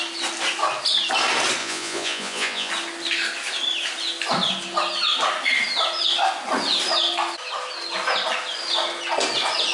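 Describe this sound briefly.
Chickens clucking over a steady stream of short high chirps.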